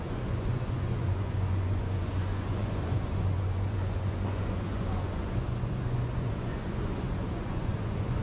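Steady background noise of a busy exhibition hall: indistinct crowd murmur over a constant low hum.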